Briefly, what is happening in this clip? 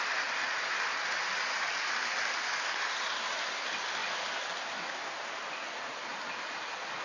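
Model train rolling along the track close by.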